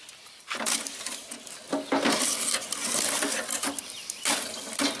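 An oak log being laid onto glowing coals in the steel firebox of an offset smoker, the coals pushed about with a stick: irregular scraping, rustling and knocking of wood against coals and metal, with two sharp knocks near the end.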